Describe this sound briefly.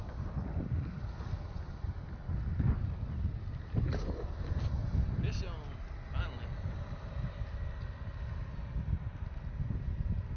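Wind buffeting the microphone: a loud low rumble that swells and eases throughout.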